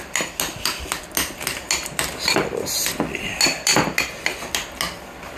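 Metal spoon mashing avocado in a bowl, clinking and scraping against the bowl in a run of irregular clicks that thin out near the end.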